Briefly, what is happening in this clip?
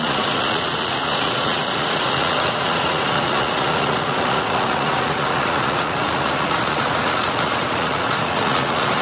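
Articulated Neoplan AN460A diesel bus heard from inside the passenger cabin while riding.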